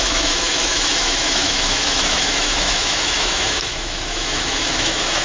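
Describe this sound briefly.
iRobot Roomba robot vacuum running on a hardwood floor: a steady whir of its vacuum motor and brushes with a faint whine.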